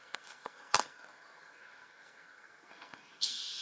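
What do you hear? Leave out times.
Needle and embroidery thread being worked through plastic canvas by hand during backstitching: scattered small clicks and ticks.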